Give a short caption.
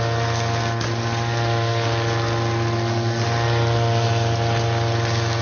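Backpack brush cutter's small petrol engine running steadily at a constant pitch while cutting grass.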